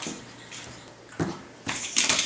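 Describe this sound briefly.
Brittany spaniel puppy barking at a toy.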